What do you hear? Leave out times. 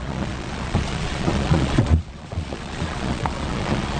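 A motorboat's engine running steadily as the boat moves through floating ice, with wind buffeting the microphone; the rushing noise drops away briefly several times.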